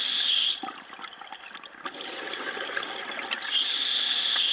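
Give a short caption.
A diver breathing through an open-circuit scuba regulator underwater.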